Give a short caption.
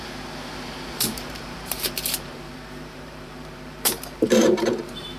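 Scattered sharp clicks and knocks of parts and tools being handled on a TV repair bench, about a dozen in all, over a steady low hum.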